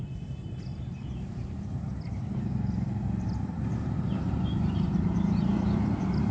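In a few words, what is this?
vehicle engine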